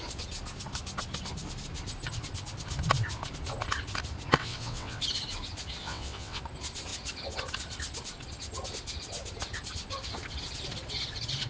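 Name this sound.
clock assembly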